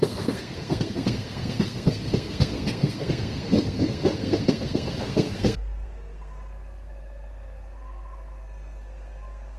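Train passing close at speed: a rush of noise with rapid, uneven clicks and knocks of wheels over the rails. It cuts off abruptly about five and a half seconds in, leaving a low steady hum.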